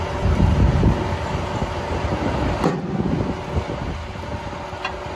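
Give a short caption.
Hydraulic press machine running steadily with a hum.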